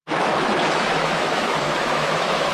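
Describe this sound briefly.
Ehrbach creek rushing steadily.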